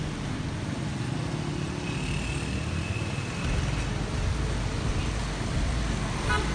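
Road traffic on a city street: a steady low rumble of vehicle engines that grows louder about four seconds in.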